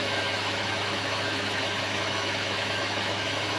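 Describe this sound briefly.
Hyundai wheeled excavator's diesel engine running steadily at a constant pitch while its boom and bucket dig into a sand pile.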